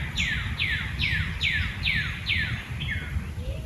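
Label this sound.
bird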